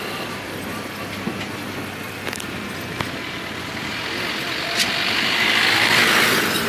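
Steady wind and road noise from riding on a motorcycle, with a JAC light truck passing close by: its noise swells about four and a half seconds in and eases near the end.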